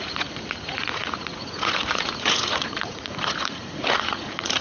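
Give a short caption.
Footsteps crunching on loose gravel while walking, an irregular run of short crunches.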